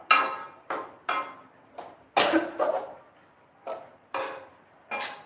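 Metal spatula striking a wok while food is stirred: about ten sharp, ringing clanks at an uneven pace.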